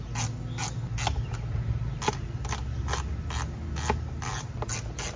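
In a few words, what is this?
ratchet wrench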